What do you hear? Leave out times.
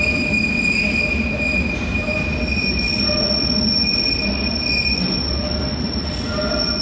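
London Underground train's wheels squealing on curved track over the low rumble of the train.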